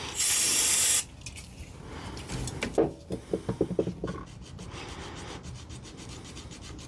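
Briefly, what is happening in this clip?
Compressed-air blow gun blasting the trigger switch of a DeWalt DCF899 impact wrench clean.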